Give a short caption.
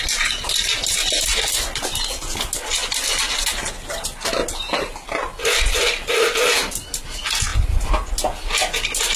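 A dog eating out of a plastic slow-feeder bowl: a run of quick, irregular clicks and rattles as food knocks against the bowl's ridges and the bowl shifts on a tile floor, mixed with chewing and licking.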